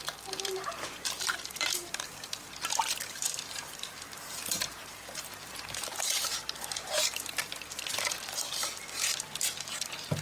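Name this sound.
butter kneading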